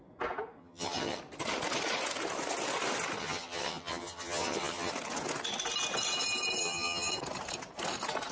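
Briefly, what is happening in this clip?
Dry fusilli pasta poured into a tall glass jar.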